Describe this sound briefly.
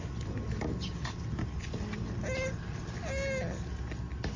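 Male tortoise's mating calls while mounted on a female.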